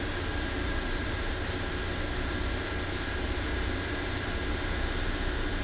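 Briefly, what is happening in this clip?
Steady hiss with a low hum and a few faint steady tones, unchanging throughout: constant machine-like background noise.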